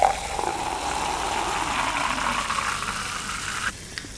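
Pepsi poured from a plastic bottle into a glass mug, splashing and fizzing, the pitch of the pour rising as the mug fills; the pour stops about four seconds in, and a short thump follows.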